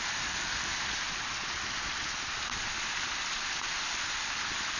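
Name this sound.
ambient noise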